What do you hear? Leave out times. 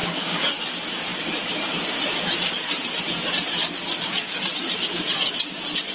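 Continuous frying line running: steady mechanical noise from its mesh-belt conveyors and geared drive motors, with faint clicks and rattles.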